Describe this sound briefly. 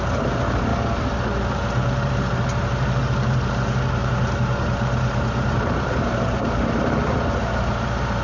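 Engines idling steadily: the lifeboat launch tractor and the lifeboat's outboard motors.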